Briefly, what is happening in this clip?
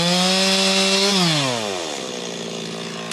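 Gas chainsaw cutting through an ash trunk near the ground, running in two long spells.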